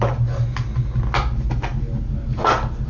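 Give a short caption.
Irregular light clicks of typing on a computer keyboard over a steady low electrical hum.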